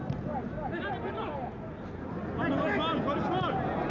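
Football match ambience: faint voices shouting around the pitch, with one sharp knock near the start, typical of a ball being kicked.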